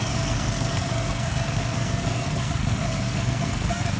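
Small gasoline go-kart engines running steadily as the karts drive around the track, a constant low drone with no change in speed.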